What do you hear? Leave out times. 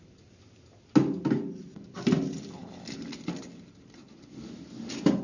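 Metal baking tray knocking and scraping against the toaster oven's wire rack and rails as it is slid in: a series of sharp clacks and knocks.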